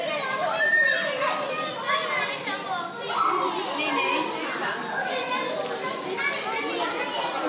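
Many young children's voices chattering and calling out over one another.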